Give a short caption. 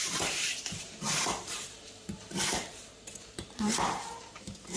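A cleaver slicing lemongrass stalks into thin rings on a wooden chopping board.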